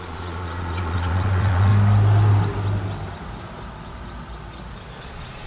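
Speedboat running fast over choppy sea, with the rush of water and spray along the hull. A low drone swells over about two seconds and drops away suddenly about two and a half seconds in.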